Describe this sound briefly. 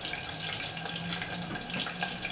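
Pot of water heating on the stove, a steady hiss with small irregular crackles as tiny bubbles form and collapse on the way to the boil.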